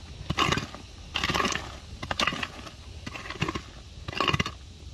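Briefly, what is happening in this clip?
Hand garden tool working dry ground and vegetation.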